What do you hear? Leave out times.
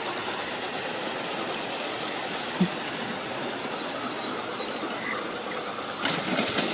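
G-scale model train cars rolling over garden track under a steady hiss.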